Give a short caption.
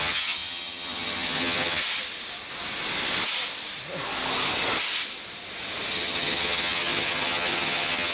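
PADE Sincro 5-axis CNC router machining plastic on a vacuum table: a loud, steady hiss.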